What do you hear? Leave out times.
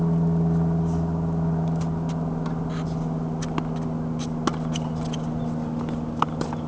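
Sharp hits of a tennis racket on the ball on an outdoor hard court.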